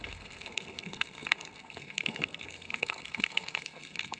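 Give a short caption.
Underwater coral reef ambience: a steady watery hiss full of dense crackling clicks.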